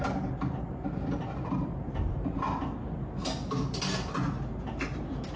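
Light clicks and knocks of things being handled on a kitchen counter, scattered, with a quick run of sharper knocks about three to four seconds in.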